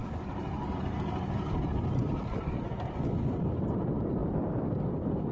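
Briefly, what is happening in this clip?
Wind buffeting the camera microphone, a steady low rumble.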